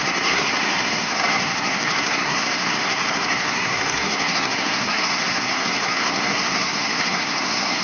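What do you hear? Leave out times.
Diesel engine of a JCB 3DX backhoe loader running steadily, with a few short knocks scattered through.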